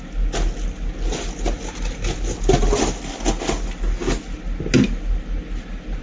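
Footsteps and scattered knocks and scrapes on a wooden porch deck, with one loud sharp bang about four and a half seconds in, heard through a porch security camera's microphone with a steady low hum beneath.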